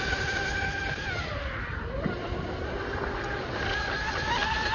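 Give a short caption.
Electric whine of an RC F1 tunnel powerboat's 3674 1650kV brushless motor and propeller running on 6S: the pitch drops, climbs again and holds high as the throttle changes.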